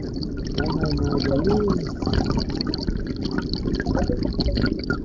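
Water heard through a submerged camera in shallow sea water: a steady low rumble of moving water with many small clicks and crackles.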